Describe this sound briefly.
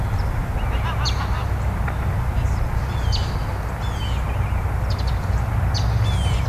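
Tecsun PL-660 shortwave radio giving steady static hiss between stations as it is tuned through the 31-metre band. Birds chirp over it, with short chirps and several falling calls.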